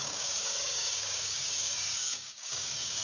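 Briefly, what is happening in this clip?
Cordless drill with a step bit cutting through the tough outer metal skin of an old commercial beverage cooler, run in bursts: a short run, two brief blips.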